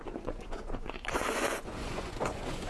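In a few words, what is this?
eating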